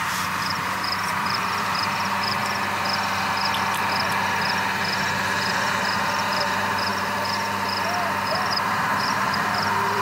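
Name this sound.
vehicle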